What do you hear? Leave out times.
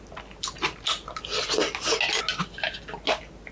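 Close-up eating sounds: steady chewing and crunching, broken several times by slurps of cold naengmyeon broth drunk straight from the bowl.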